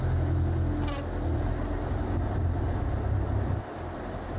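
A steady low motor drone over rushing wind-and-water noise, with a brief sharp sound about a second in.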